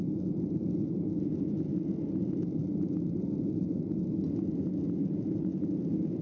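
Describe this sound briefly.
Cabin noise inside a Boeing 737-800 climbing after takeoff: a steady, low-pitched drone from its CFM56-7B turbofan engines and the airflow over the fuselage.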